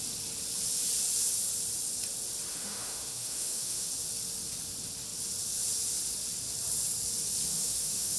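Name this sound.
sizzling griddle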